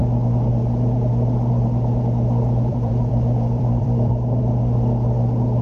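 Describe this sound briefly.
Steady low hum of running aquarium equipment, unchanging throughout.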